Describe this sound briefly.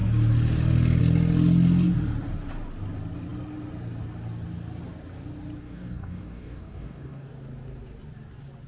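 Street traffic: motor vehicles running.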